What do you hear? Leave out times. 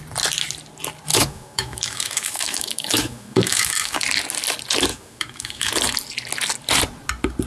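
Hands kneading and squeezing clear slime mixed with crushed makeup powder, pearl beads and glitter: irregular sticky pops and clicks with crunching as the beads and powder are worked into the slime.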